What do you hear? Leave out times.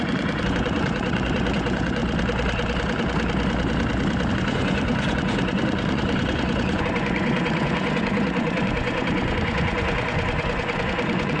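Small boat's outboard motor running steadily while trolling.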